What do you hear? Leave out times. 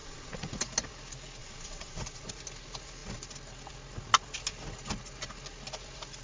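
Clam and mussel shells clinking and clattering against each other and the frying pan as the seafood is stir-fried.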